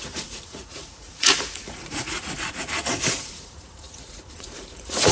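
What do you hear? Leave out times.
Small hand saw cutting through a fallen branch with quick, steady back-and-forth strokes.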